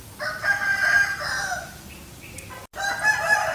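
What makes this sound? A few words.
rooster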